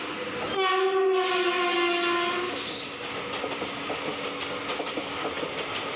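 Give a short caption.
An express train's locomotive horn sounds two long blasts.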